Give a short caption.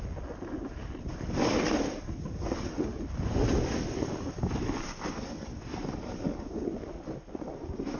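Wind noise on the microphone and the rushing scrape of sliding down a packed snow run, swelling in surges as the rider turns.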